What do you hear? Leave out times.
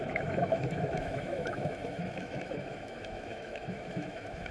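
Underwater sound of a scuba diver breathing through a regulator.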